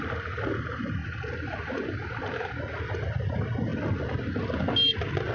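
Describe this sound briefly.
Wind buffeting the microphone and road noise from a moving scooter.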